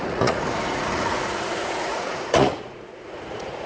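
Steady hum of a parking garage with one held tone, a light knock about half a second in, and a single loud thump a little past halfway.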